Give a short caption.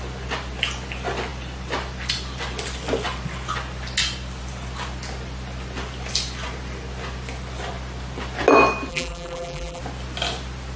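Close-up eating sounds: scattered clicks and crackles of cooked lobster shell being picked apart by hand, with chewing.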